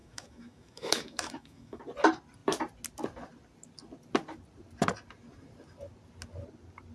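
Light clicks and knocks from hands handling a plastic microwave fan assembly and its wires on a wooden table, about eight in all, bunched between a half and five seconds in, with the fan itself not running.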